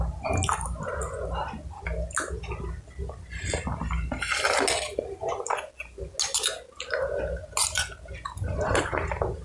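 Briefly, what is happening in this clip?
Close-miked chewing of makki ki roti (cornmeal flatbread) with sarson ka saag: wet mouth sounds with many irregular sharp smacking clicks.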